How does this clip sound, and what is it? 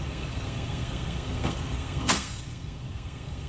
Sound effects > Other mechanisms, engines, machines
This sound captures the click of an Electrical power panel switch being activated.